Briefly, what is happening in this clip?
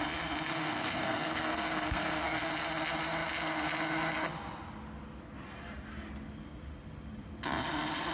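MIG welding arc on a four-axis automatic welding machine, running with a steady, even hiss in two welds.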